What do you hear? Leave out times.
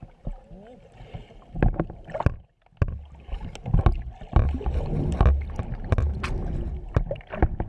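Muffled underwater water noise picked up by a camera held below the surface.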